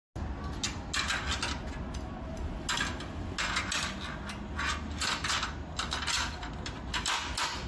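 Metal lamp pole clicking and knocking against a black metal table panel as it is slid and pushed back into its mounts: a string of sharp taps and clacks, starting about half a second in.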